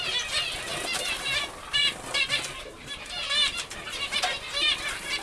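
Zebra finches calling: a busy chatter of short, repeated calls from several birds overlapping.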